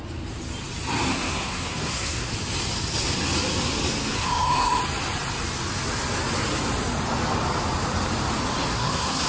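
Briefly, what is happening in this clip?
Autec 260 soft-touch automatic car wash spraying water.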